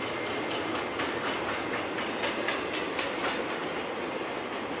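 Intermodal freight train's double-stack well cars and trailer cars rolling past, a steady rumble of steel wheels on rail with a quick run of clicks over the rail joints in the middle.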